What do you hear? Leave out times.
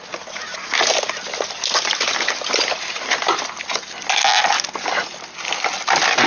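Hands prying and pulling plastic parts and wiring apart in a car's engine bay: irregular clicks, rattles and rustling scrapes.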